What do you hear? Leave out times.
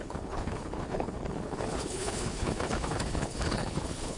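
Wind buffeting the microphone as a steady rumble.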